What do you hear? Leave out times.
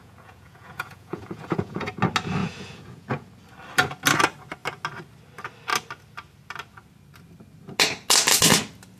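High-voltage electric arcing between two metal probes on a circuit board: scattered sharp snapping sparks, a few short louder bursts.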